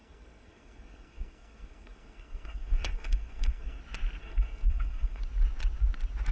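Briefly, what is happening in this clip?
A tennis rally heard through a head-mounted action camera: thumping from the player's running steps and head movement, with sharp racket-on-ball hits.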